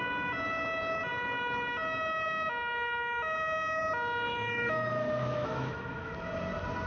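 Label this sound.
police siren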